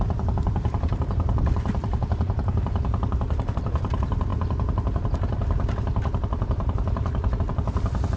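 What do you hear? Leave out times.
A small engine runs steadily with a fast, even beat. Occasional sharp knocks and rattles sound over it.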